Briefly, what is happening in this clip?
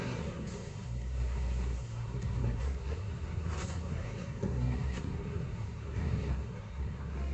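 Caterpillar 3306 inline-six diesel in a 1999 Ford Sterling truck, running under load.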